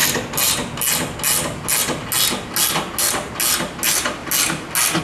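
A 9/16 ratcheting wrench clicking in quick back-and-forth strokes, about two a second, as a rail-clamp bolt is run up snug against the F-channel.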